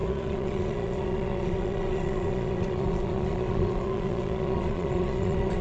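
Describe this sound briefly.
John Deere tractor's engine and hydraulics running steadily under working load as it powers a Hypro 755 processor limbing a tree, heard from inside the cab. The engine holds an even pitch with a steady whine on top.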